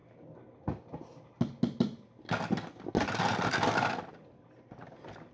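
A few light knocks, then a loud rustling scrape of about two seconds right against the microphone, followed by softer scuffs: a child moving about and brushing past the phone as he stands up on carpet.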